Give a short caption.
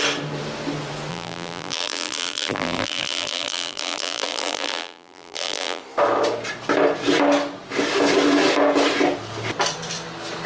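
Wooden chair-frame parts knocking and clicking against each other as the joints are fitted together by hand: a quick, irregular run of sharp taps and clatters.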